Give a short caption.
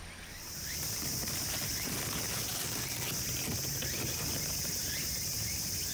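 Outdoor ambience with a few faint chirps.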